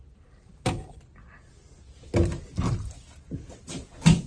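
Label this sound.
water tap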